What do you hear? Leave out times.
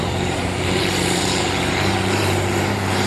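John Deere farm tractor's diesel engine working hard at full throttle, pulling a weight-transfer sled.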